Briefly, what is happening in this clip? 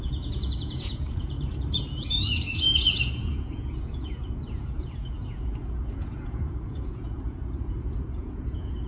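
Black-bellied whistling ducks calling to each other with high, squeaky whistles.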